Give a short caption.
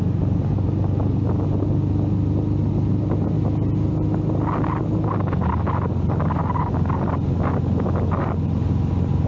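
Royal Enfield Meteor 350's single-cylinder engine running steadily at cruising speed, a constant low drone.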